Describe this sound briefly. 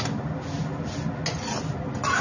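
Steel spoon scraping and clinking against a metal kadhai in irregular strokes as fine vermicelli is stirred and turned while it dry-roasts in ghee on a low flame.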